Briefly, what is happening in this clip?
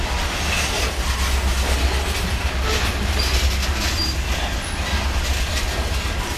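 Loaded grain train's covered hopper cars rolling past: a steady rumble of steel wheels on rail, with clicking as the wheels pass over the rail joints.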